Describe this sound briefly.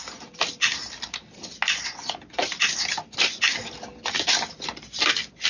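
Paper banknotes rustling and crinkling as they are pulled by hand from a cash binder's clear plastic pockets. The sound is a steady run of quick, irregular rustles.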